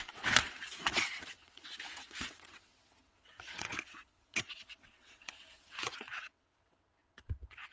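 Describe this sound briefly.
Flashlight packaging being handled: a cardboard box and its foam insert rustling and scraping, with small knocks and clicks.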